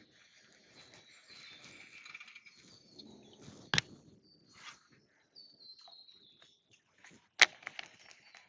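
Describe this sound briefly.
Birds calling with short, falling whistled notes over a quiet background, with a few sharp clicks scattered through.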